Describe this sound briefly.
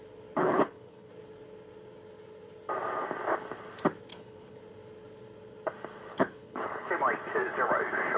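Amateur FM radio reception of the International Space Station's onboard FM repeater during a pile-up: several stations' voices come through over one another, thin and too garbled to follow, with hiss.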